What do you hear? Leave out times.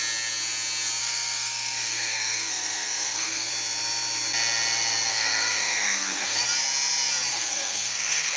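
A 125 mm angle grinder on a chop stand cutting through steel profile tube with a 1.2 mm-thick Perm abrasive cut-off disc: a steady motor hum under a grinding hiss for most of the cut.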